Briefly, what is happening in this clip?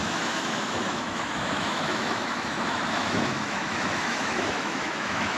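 Water rushing and splashing through a steel paddle waterwheel on an old water mill, a steady churning noise that grows steadily louder.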